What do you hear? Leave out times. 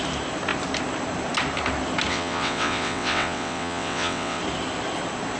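Small plastic clicks and taps as cable connectors are handled and plugged into a computer motherboard inside the case. They come irregularly, a dozen or so.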